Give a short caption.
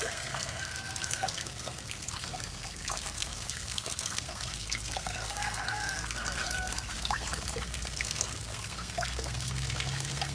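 Water splashing and trickling with many small plops and clicks as a dense crowd of small farmed frogs stirs at the surface of a shallow tank.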